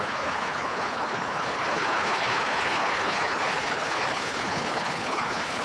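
Steady wind rushing through trees ahead of a thunderstorm, swelling slightly a couple of seconds in.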